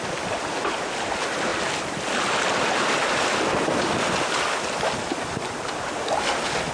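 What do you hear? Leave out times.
Sea water rushing and splashing along a sailboat's hull as it sails through waves, with wind buffeting the microphone.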